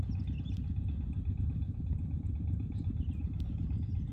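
A small engine running steadily with a fast, low putter.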